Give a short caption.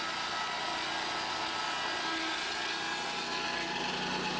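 Small petrol engine of a swing blade sawmill running steadily and driving the circular saw blade.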